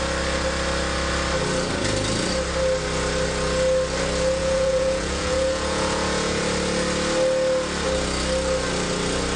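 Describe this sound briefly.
Small portable generator's engine running steadily under a 1000-watt load of halogen work lights.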